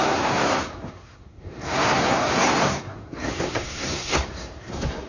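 Cardboard shipping box and its packaging rustling and scraping as a large flat board is slid out, in two noisy stretches of about a second each, followed by quieter handling noises.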